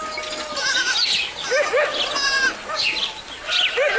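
Young goat kid bleating, short quavering calls that come in quick pairs.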